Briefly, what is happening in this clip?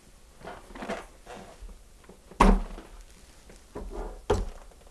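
Turret reloading press worked by hand to size brass rifle cases: scattered metal clunks and clicks as cases are set in the shell holder and the ram is cycled.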